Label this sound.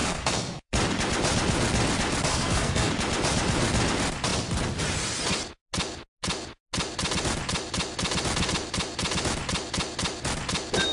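gunfire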